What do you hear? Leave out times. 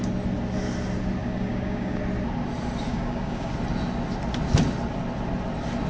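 A steady low hum in the room.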